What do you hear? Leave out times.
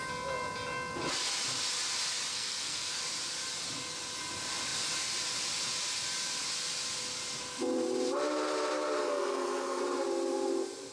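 Nickel Plate Road 765, a 2-8-4 Berkshire steam locomotive, hissing loudly as steam vents from its cylinder cocks, while its chime steam whistle sounds the grade-crossing signal.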